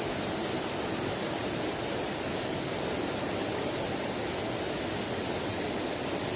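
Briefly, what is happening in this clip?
Shallow rocky river rushing over stones in a steady, even rush of water.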